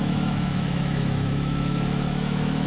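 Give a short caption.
Honda CB500F's 471 cc parallel-twin engine heard onboard at track speed, its pitch rising and falling with the throttle over a steady rushing noise.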